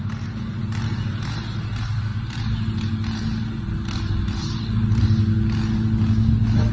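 An unseen engine running steadily at a constant pitch, getting louder a little past halfway through, with scattered light clicks and scrapes.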